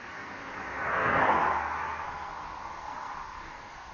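A car driving past on the highway: tyre and engine noise swelling to its loudest about one and a half seconds in, then fading away.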